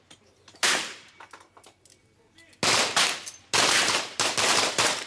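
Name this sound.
gunshot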